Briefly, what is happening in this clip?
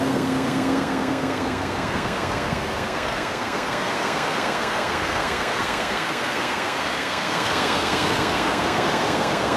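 Sea waves breaking offshore and washing up a flat sandy beach.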